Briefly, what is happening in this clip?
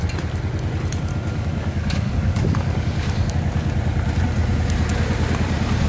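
A steady low engine hum, like a vehicle idling, running throughout, with scattered footstep and handling clicks on top.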